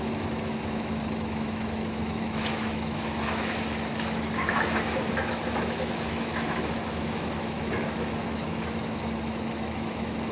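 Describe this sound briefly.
Diesel engines of a hydraulic excavator and dump trucks running steadily with a constant low hum.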